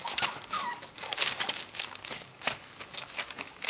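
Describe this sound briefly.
Four-week-old whippet puppies whining from hunger.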